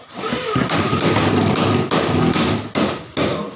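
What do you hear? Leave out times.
Wooden boards knocking and clattering as they are handled and laid on a wooden saw table.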